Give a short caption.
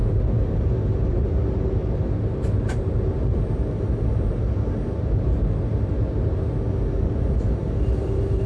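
Diesel locomotive running, heard from inside the driver's cab: a steady low rumble with no pauses.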